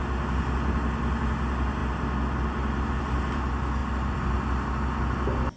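Steady outdoor background noise: a low rumble under a hiss, with no distinct events, cutting off abruptly about five and a half seconds in.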